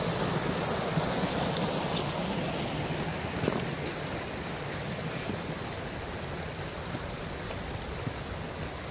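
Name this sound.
floodwater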